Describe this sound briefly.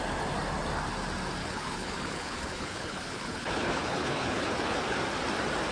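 Shallow stream water running over grass and stones, a steady rushing noise.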